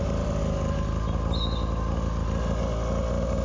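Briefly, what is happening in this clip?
Small ATV's engine running at a steady cruising speed, one even droning note with no revving, over a heavy low rumble of wind on the microphone.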